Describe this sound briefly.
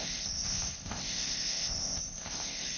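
Geo Tracker's four-cylinder engine revved hard again and again with the wheels spinning in deep mud, a stuck 4x4 trying to drive itself out.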